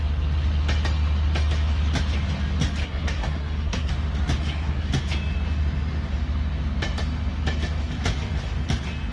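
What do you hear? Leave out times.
Indian Railways passenger coaches rolling slowly past, their wheels clicking and clacking irregularly over the rail joints.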